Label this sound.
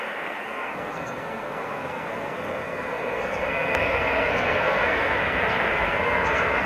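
airplane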